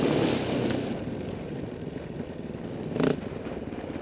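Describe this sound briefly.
Yamaha dirt bike engine revving up and down over and over while riding, with sharp knocks and clatter now and then from the bike going over rough, rocky ground.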